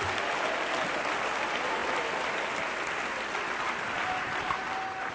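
Church congregation applauding, with scattered shouts of praise; the applause dies down near the end.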